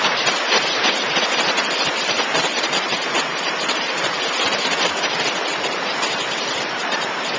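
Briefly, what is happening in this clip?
Ocean surf breaking and washing in: a steady rushing hiss with a fine crackle of foam.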